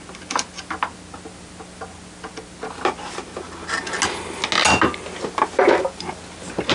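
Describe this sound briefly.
Handling noise of a vintage sewing machine and its wooden case.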